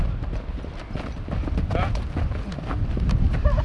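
Outdoor field sound of a football lineman drill: scattered short knocks and clicks of pads and cleats as two linemen engage, over a low rumble, with voices calling faintly in the background.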